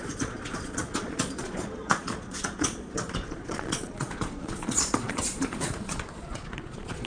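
A young water buffalo bull's hooves clicking on brick paving as it is led at a walk, mixed with the handler's footsteps: a scatter of short sharp clicks, several a second.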